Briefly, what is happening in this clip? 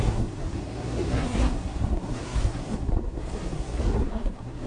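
Open motorboat running at speed: a steady engine drone under heavy wind buffeting the microphone, with water rushing and splashing against the hull in irregular surges.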